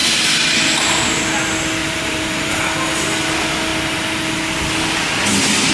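Horizontal metal band saw's motor running with a steady hum that cuts off about five seconds in. A short hissing rush comes at the start and another about a second before the end.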